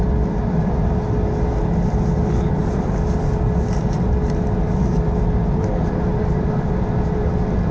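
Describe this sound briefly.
Steady cabin drone from the Airbus A220-300's Pratt & Whitney PW1500G geared turbofans at low power while the jet taxis, with no spool-up for the takeoff run yet.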